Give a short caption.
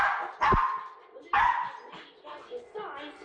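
Small terrier barking repeatedly in sharp, high single barks, about ten in all.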